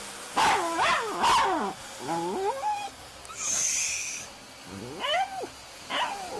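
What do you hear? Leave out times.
Schnauzer barking and yelping in a string of loud, high calls, some short and some drawn out and wavering in pitch.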